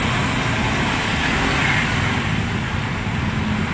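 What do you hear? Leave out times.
Batter-coated banana fritters deep-frying in a wok of hot oil: a steady sizzle, with motor traffic running underneath.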